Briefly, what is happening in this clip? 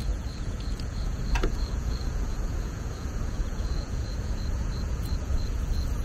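Crickets chirping.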